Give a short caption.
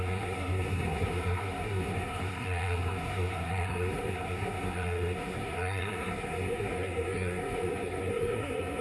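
Honda CBR1000RR inline-four engine running hard at high revs at around 250 km/h.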